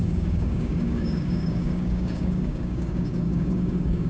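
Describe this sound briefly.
Low steady hum from a speaker driven by a 300-watt integrated amplifier, a sign of DC on the amplifier's speaker output.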